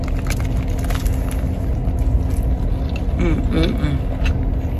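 Chewing a mouthful of burger, with small crunches and clicks, over the car's steady low rumble. A short hummed 'mm' comes a little past three seconds in.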